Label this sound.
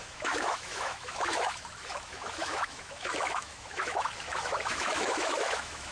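water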